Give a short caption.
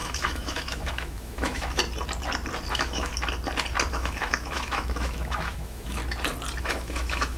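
Close-miked eating of jaengban guksu tray noodles with vegetables: a dense run of wet chewing and clicking mouth sounds, with a few short louder moments.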